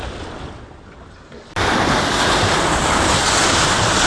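Wind and sea noise fading away over the first second and a half, then a sudden cut to loud rushing and splashing of a moving boat's wake at the stern, with wind on the microphone.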